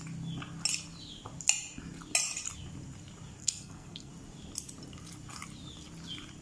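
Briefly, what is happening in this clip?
A person eating from a plate: scattered sharp clinks of a metal spoon against the plate, with soft chewing.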